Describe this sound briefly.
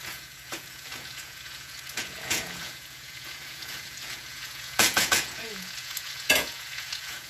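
Shredded cabbage, tomato and bacon sizzling in a non-stick frying pan while a plastic spatula stirs them, with a steady sizzle and a few sharp knocks of the spatula against the pan, the loudest of them late on.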